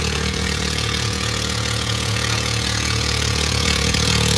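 Can-Am Maverick X3 side-by-side's engine idling steadily.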